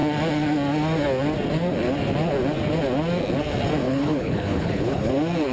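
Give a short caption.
Motocross dirt bike engine heard on board, revving hard and falling back as it races the track, its pitch rising again and again as the throttle opens and it runs up through the gears.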